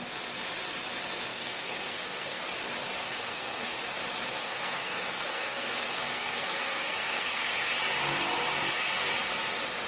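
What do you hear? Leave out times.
CNC milling machine's spindle driving an end mill that cuts out a lug-bolt hole in a cast-iron brake rotor, with a steady high hiss.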